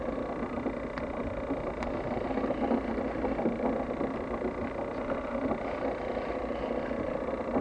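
A steady boat engine drone with water noise, with a few faint clicks.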